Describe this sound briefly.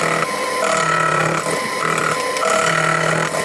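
Proxxon FF 230 micro mill running, its 6 mm end mill cutting a groove into a silver-steel die blank.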